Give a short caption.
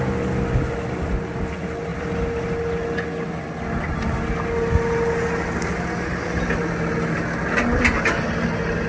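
Tracked excavator's diesel engine running steadily under work.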